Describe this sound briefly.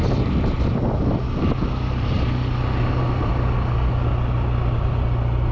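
Motorbike engine running steadily at cruising speed, with wind and road noise.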